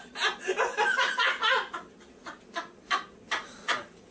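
A man's laughter: a quick run of laughing breaths for about two seconds, then a few separate chuckles that die away.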